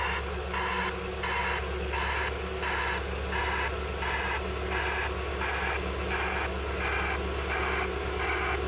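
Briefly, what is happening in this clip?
SW300 swing-wheel low loader and its prime mover reversing.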